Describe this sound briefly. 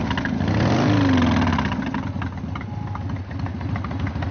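1995 Harley-Davidson Low Rider's carbureted 1340 cc Evolution V-twin idling through its stock exhaust.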